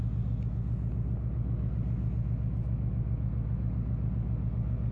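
Ship's engine rumble aboard a cargo vessel: a steady, loud low throb with a fast, even pulse.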